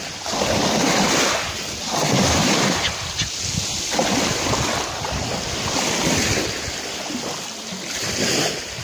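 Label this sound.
sea waves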